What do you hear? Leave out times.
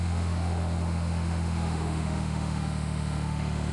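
Light aircraft's engine and propeller running steadily at low taxi power.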